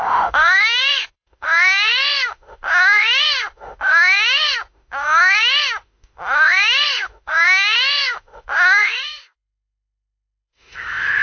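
Screaming hairy armadillo squealing: about eight shrill cries, each under a second long, with pitch that rises and then falls, repeated roughly once a second until they stop about nine seconds in.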